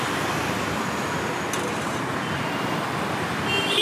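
Steady road traffic noise, with a short, louder ringing sound near the end.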